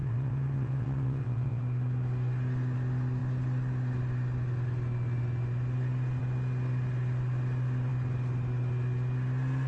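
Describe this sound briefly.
Yamaha Venture snowmobile engine running steadily under way.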